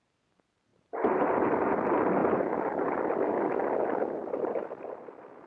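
Saturn IB first stage with its eight H-1 rocket engines firing in a static test: after about a second of silence a loud rocket roar starts suddenly, holds steady, and falls off gradually over the last couple of seconds.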